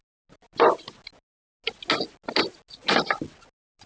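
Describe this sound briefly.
A handful of short wooden knocks and clunks as a wooden 90-degree corner jig and MDF panels are handled on a workbench. There are about six separate knocks.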